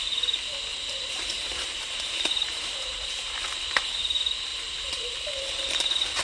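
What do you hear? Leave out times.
Forest ambience.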